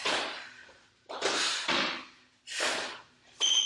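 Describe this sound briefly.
Exercise sounds during burpees and dumbbell snatches: a dozen or so irregular bursts of hard, breathy exhalation mixed with thuds of landing and of the dumbbell.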